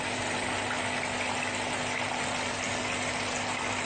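Small air-cooler water pump running with a steady hum while its hose pours a stream of water into a plastic tank, filling it.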